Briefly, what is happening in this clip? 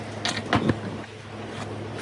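Handling noise from a microphone and metal spring-loaded boom arm being picked over on a table: light paper rustling.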